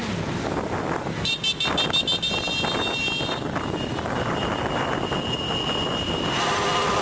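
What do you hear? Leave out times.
A group of motorcycles riding together in close formation, engines running and revving, heard from one of the bikes among them. Short high steady tones sound now and then over the engines.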